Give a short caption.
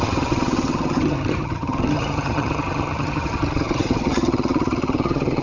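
A 2017 Honda CRF450R's single-cylinder four-stroke engine running at low revs.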